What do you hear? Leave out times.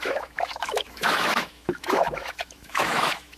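Water sloshing and splashing in a glass tank as a plastic jug is dipped in and lifted out full, in a run of short splashy bursts with a few knocks.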